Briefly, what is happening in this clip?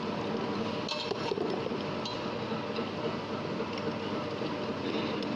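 Through-pass duplex grinding machine running steadily as it grinds both faces of metal washers, with washers clinking against each other and the steel feed a few times.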